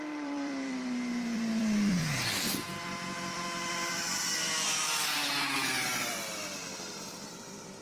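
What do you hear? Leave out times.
Two motorcycles racing past one after the other: a Honda CBR600RR sport bike and a 47cc pocket bike at full throttle. The first engine's pitch climbs.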